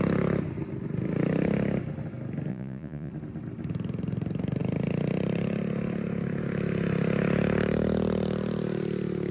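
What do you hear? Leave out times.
Small engine of a tracked stand-up mini snow sled revving hard as it spins in tight circles on snow.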